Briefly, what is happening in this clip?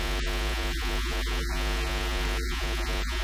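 Steady electrical mains hum with a stack of even overtones, holding at one level throughout; no speech is heard.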